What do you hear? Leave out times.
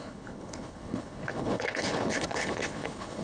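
Hands handling small hard items on a workbench.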